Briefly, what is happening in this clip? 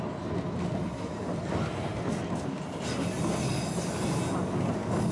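White Pass and Yukon Route narrow-gauge passenger train running along the track, heard from inside a passenger car.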